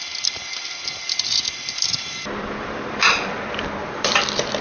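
Socket ratchet and metal tool sounds as the mounting bolts of a winch hawse fairlead are run in: a quick run of light clicks, then two sharper metal knocks in the second half.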